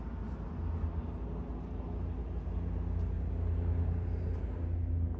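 A large diesel engine running steadily with a deep, even drone, growing slightly louder toward the end.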